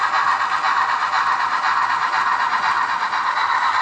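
Soundtraxx Tsunami sound decoder in a model narrow-gauge steam locomotive coasting downgrade, played through the locomotive's small speaker. With the load off, the exhaust chuff has died down and the light, quick beat of rod clank comes through in a steady rhythm.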